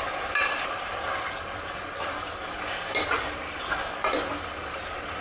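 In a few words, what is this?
stirring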